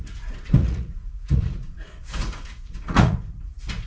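A series of about six dull knocks and thuds, roughly evenly spaced, the loudest about three seconds in.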